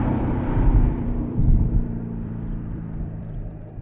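2015 Ford Mustang driving away at speed after a pass, its steady engine note fading as it pulls off into the distance.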